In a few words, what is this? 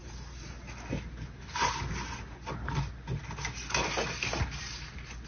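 paper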